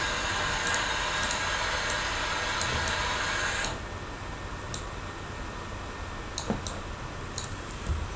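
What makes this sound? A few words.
computer mouse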